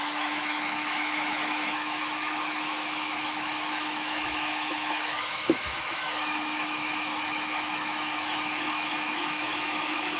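Silverline DIY-series heat gun running steadily, its fan giving a loud, even rush of blown air over a steady motor hum. A single short knock about five and a half seconds in.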